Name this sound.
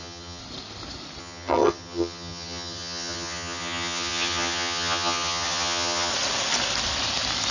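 frying food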